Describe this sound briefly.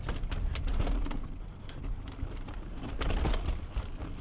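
Mountain bike riding down a rough dirt trail, recorded on a GoPro Session: a constant wind rumble on the microphone with frequent clattering knocks and rattles as the tyres hit roots and rocks.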